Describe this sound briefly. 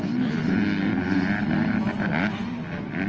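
Several Super Mini motocross bikes racing at once, their engines revving up and down and overlapping with constantly changing pitch.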